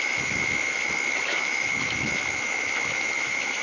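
A metal ladle scooping chicken broth out of a large cooking pot and pouring it into a bowl, with two sharp knocks of metal on metal, about one and a half seconds in and near the end. A steady high-pitched tone runs underneath.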